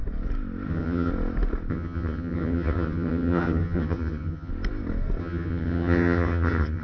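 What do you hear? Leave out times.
Off-road dirt bike engine revving up and down repeatedly as it is ridden hard along a twisty trail, with the bike's chassis clattering and scraping over rough ground.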